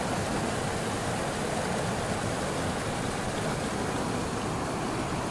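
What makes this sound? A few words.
river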